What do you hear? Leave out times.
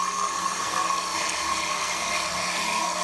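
Reciprocating saw running steadily, cutting through a rusted steel muffler hanger under a car, with a constant high motor whine.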